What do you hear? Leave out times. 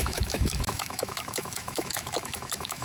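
Raw eggs being beaten with a wooden utensil in a carved wooden bowl.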